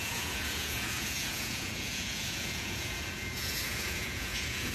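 Freight train of open-top hopper cars rolling past close by: a steady rumble of steel wheels on the rails, with a brief rise in high-pitched noise near the end.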